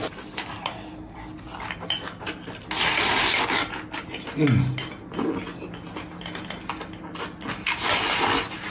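Wooden chopsticks scraping and clicking against a ceramic rice bowl as rice is shoveled into the mouth, in two stretches about a second long each, with scattered taps. A short falling tone comes about four seconds in, the loudest sound here.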